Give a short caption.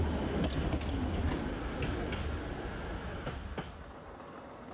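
Narrow-gauge steam train passing close by: loud rumble and wheel clatter from the locomotive and carriages.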